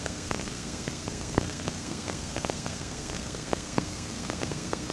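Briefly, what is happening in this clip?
Steady videotape hiss with scattered crackling clicks and a faint low hum: playback noise from the tape itself, with no sound from the scene.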